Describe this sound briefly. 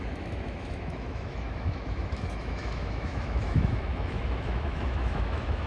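Steady mechanical rumble of a stone-crushing plant running: crushers, conveyors and screens heard as one continuous industrial din.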